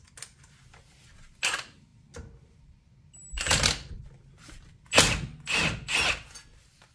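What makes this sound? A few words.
brake rotor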